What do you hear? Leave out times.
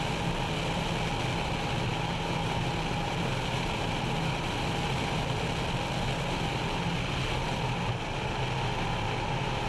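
Skater 368 Supercat offshore racing catamaran's engines running flat out at race speed, heard from inside its enclosed cockpit: a loud, steady drone that barely changes.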